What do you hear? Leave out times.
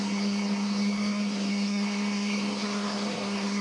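Upright vacuum cleaner running steadily while pushed back and forth over carpet: a strong, even motor hum under a constant hiss of rushing air.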